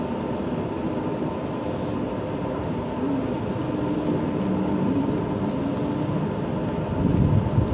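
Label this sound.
camera handling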